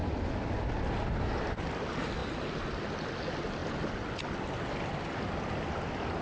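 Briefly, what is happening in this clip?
River water rushing over rocks, with wind gusting on the microphone.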